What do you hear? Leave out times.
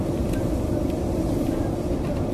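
Lisbon traditional street tram running along its rails, heard from on board: a steady rumble of wheels and running gear on the street track, with a few faint clicks.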